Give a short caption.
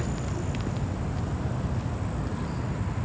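Insects chirring outdoors in a steady high-pitched drone over a continuous low background rumble.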